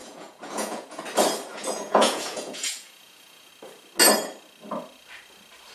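Metal pieces clinking and clattering together in a quick run of rattling knocks lasting a few seconds, then one loud clank about four seconds in and a few lighter knocks after it.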